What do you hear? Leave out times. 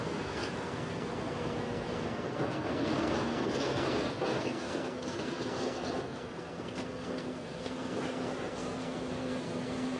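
Heavy excavators' hydraulic breakers hammering concrete in a continuous clatter, over the steady hum of the running diesel engines.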